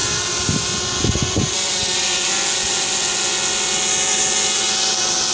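Small folding quadcopter drone hovering close overhead: a steady high-pitched buzz from its spinning propellers. A few low thumps come in the first second and a half.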